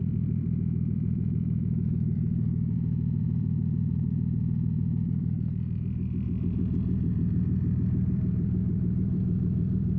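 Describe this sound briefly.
Toyota Aristo's inline-six engine idling steadily after a cold start.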